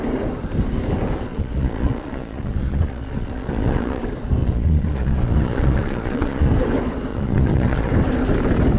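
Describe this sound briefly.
Mountain bike riding fast down a dirt singletrack: a continuous rumble of knobby tyres on the ground, with the bike rattling and knocking irregularly over bumps.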